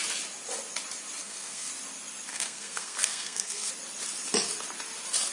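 Sal leaves rustling and crinkling as hands fold them into a wrapping, in short irregular crackles, with one sharper click about four and a half seconds in.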